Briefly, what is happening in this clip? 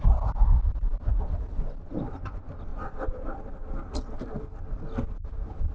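Wind buffeting the microphone and tyre rumble from an e-bike riding along a paved path, with car traffic passing on the road alongside. Occasional short knocks come from the bike rolling over bumps.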